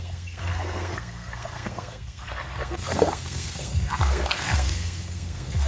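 Tall grass and rice plants rustling and swishing against legs and the camera as someone walks through them, with a steady low rumble underneath; the swishes grow stronger about halfway through.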